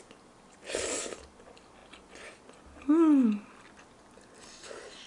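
Instant noodles slurped up from chopsticks in two quick noisy pulls, then chewing. About three seconds in comes a short hum from the eater that falls in pitch, the loudest sound.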